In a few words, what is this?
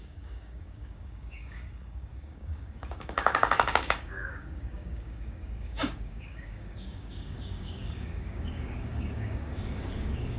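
crow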